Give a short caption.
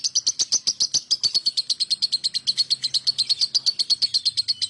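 Male blue masked lovebird singing.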